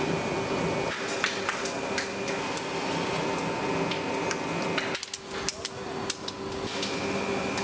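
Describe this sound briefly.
Rubber-processing factory machinery running with a steady hum and whine, broken by scattered metallic clanks and knocks; the sound changes abruptly several times.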